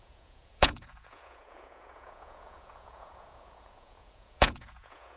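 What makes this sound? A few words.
pistol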